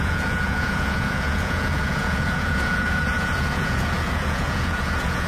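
Diesel engine of an XCMG XS203J single-drum road roller running steadily as the machine drives, a low rumble with a steady high whine over it.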